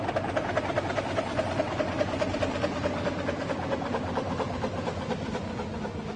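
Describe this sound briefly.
AW139 twin-turbine helicopter, its main rotor blades just damaged by striking trees, coming down to land: a rapid, steady beat from the blades over the turbine whine.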